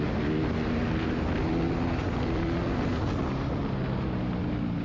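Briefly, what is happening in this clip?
Suzuki RM-Z250 motocross bike's single-cylinder four-stroke engine running under way, its pitch climbing and falling again and again as the rider accelerates and eases off, over a steady rushing noise.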